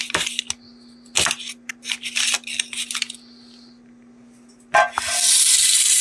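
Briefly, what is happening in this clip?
A knife cutting a block of butter in its paper wrapper, with light taps and paper crinkles.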